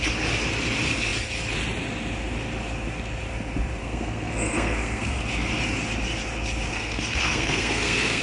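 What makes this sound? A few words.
stretch film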